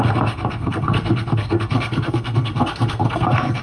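A coin scraping the scratch-off coating of a paper scratcher card in rapid, repeated strokes.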